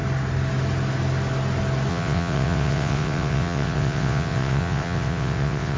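An engine running steadily: a loud, even low hum with a regular pulsing underneath, unchanging throughout.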